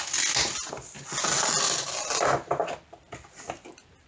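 Diamond painting canvas, covered in resin drills, rustling and crackling as it is pressed flat and smoothed by hand inside a thin magnetic frame, with a few sharp clicks. After about three seconds only a few faint taps remain.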